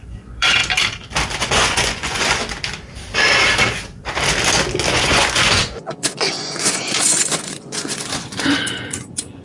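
Plastic parts sprues from an AMT bulldozer model kit clattering and clicking against each other and the mat as they are handled and laid out, with rustling between the clicks.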